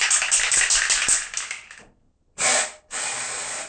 Spray Can Shake and Spray 3
Various shaking, rattling and spraying noises of different lengths and speeds from a can of spray paint (which, for the record, is bright green). Pixel 6 internal mics and Voice Record Pro > Adobe Audition.
aerosol, art, can, foley, graffiti, metal, paint, plastic, rattle, shake, spray, spraycan, spray-paint, spraypaint, street-art, tag, tagging